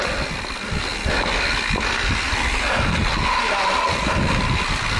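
Mountain bike rattling and clattering over a rough, rocky trail, with the tyres crunching on stones and a few sharper knocks from rocks. Wind rushes on the helmet-mounted microphone.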